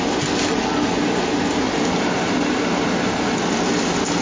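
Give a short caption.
Battered, bacon-wrapped candy bar deep-frying in a pot of hot grease: a steady sizzle and bubbling.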